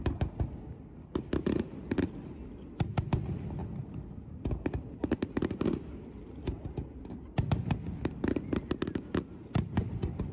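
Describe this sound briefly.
Aerial fireworks display.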